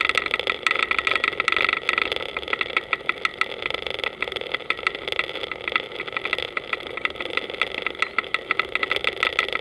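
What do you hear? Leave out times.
Powerboat engine running steadily, with dense rapid crackling throughout.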